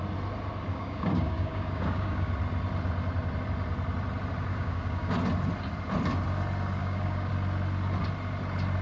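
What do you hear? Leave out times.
New Holland LT185.B skid steer loader's diesel engine running and working.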